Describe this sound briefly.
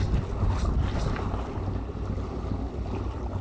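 Strong wind buffeting the microphone as a steady low rumble.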